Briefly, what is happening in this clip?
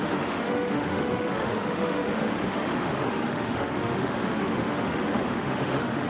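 Bhopal Shatabdi Express coaches rolling past along the platform as the train pulls in, a steady loud rush of wheel and running noise.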